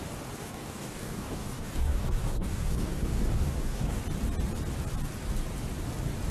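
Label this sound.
thunderstorm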